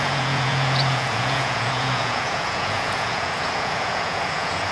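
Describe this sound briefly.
A distant engine running.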